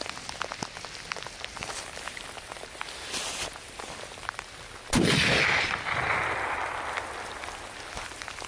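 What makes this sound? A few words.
rifle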